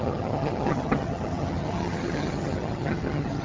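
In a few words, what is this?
traffic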